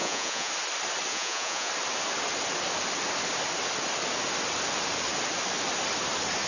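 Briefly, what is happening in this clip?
Yudaki waterfall's upper cascade: white water rushing steadily over a rock lip, an even, unbroken rush of water. A couple of brief louder moments rise above it.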